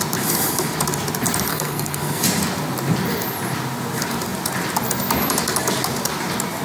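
Typing on a laptop keyboard: quiet, irregular key clicks.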